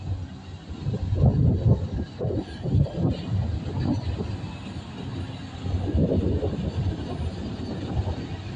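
SEM wheel loader's diesel engine running under load as the loader drives over rough dirt with a full bucket, a continuous low sound with uneven surges.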